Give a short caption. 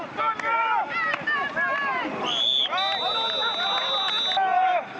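Several men shouting while a referee's whistle blows.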